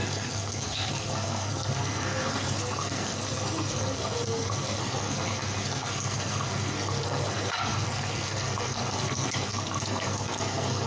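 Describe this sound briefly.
Fish curry gravy boiling in a kadai, a steady bubbling and spluttering.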